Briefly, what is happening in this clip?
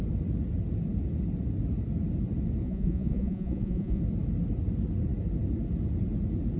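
Cabin noise of an Airbus A320 landing: a steady low rumble of engines and airflow.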